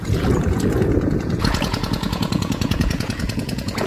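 A small engine running steadily with a rapid, even pulse that comes in about one and a half seconds in, over a low rumble of wind on the microphone.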